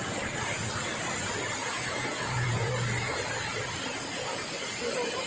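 Steady rushing hiss of a tall multi-tiered waterfall pouring down over rock. A short low hum joins in about two and a half seconds in.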